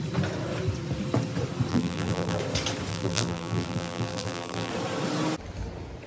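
Steady mechanical rumble and hum of aircraft and jet-bridge machinery, with a few soft knocks like footsteps. It cuts off suddenly near the end into quieter terminal ambience.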